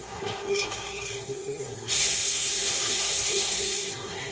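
CNC router spindle running with a steady high whine as its pointed engraving bit cuts grooves into a fibreboard sheet. A loud hissing cutting noise comes in about two seconds in and lasts about two seconds, with another short burst near the end.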